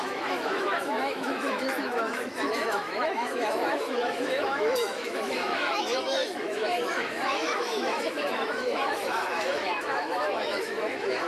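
Steady chatter of many overlapping voices from diners in a busy restaurant dining room, with no single voice standing out.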